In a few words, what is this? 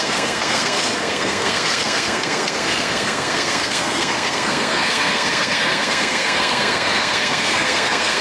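freight train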